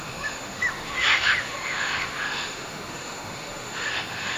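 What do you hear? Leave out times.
Wild birds calling.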